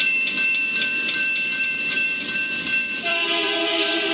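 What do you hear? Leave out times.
Diesel locomotive horn blowing a grade-crossing signal for the approaching freight.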